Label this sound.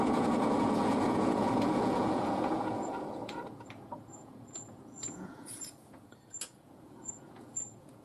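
drilling machine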